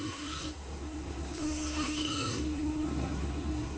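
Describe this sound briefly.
Stick (arc) welding on a knife blade: a steady hum under the hissing crackle of the arc.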